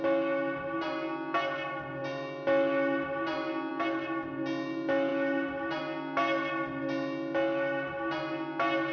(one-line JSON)
{"title": "Rue de l'Église, Longny les Villages, France - Longny-au-Perche au Perche - Église St-Martin", "date": "2020-02-20 10:30:00", "description": "Longny-au-Perche au Perche (Orne)\nÉglise St-Martin\nLe Glas", "latitude": "48.53", "longitude": "0.75", "altitude": "169", "timezone": "Europe/Paris"}